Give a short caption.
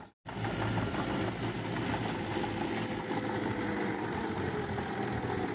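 Small DX40M crawler bulldozer's diesel engine running steadily under load as it pushes mud, with a slight rise in pitch now and then.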